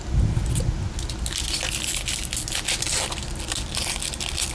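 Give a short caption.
Foil wrapper of a Magic: The Gathering booster pack being torn open and crinkled.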